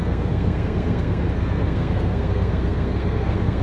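Steady driving noise heard from inside a moving van's cab: a constant low engine and road rumble with tyre hiss, unbroken throughout.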